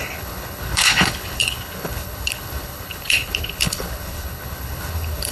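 Small clicks and a brief scratchy rustle of a diode and multimeter test leads being handled, as the next diode is put on the meter's diode test; the sharpest click comes about three seconds in.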